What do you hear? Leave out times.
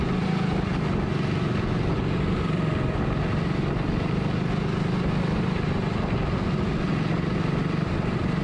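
Quarter midget race car's small engine running steadily at racing speed, heard from on board the car.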